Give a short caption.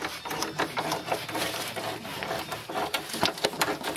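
Hand tools working on car bolts under the bumper area: rapid, irregular clicking and rattling.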